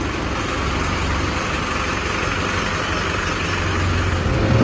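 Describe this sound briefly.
Mahindra Arjun Novo 655 DI tractor's four-cylinder diesel engine idling steadily.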